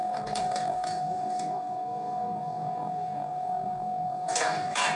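A small wire whisk ticking lightly against a bowl of buttermilk a few times in the first couple of seconds, over a steady faint hum. Near the end come two short knocks about half a second apart, the second louder.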